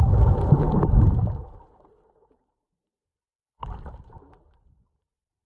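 Water sloshing and gurgling, heard muffled through an underwater camera, in two bursts that each die away: a longer one at the start and a shorter one about three and a half seconds in.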